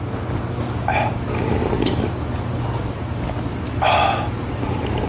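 A person slurping soup broth from a metal ladle: a few short sips, the loudest about three and a half seconds in. A steady low hum runs underneath.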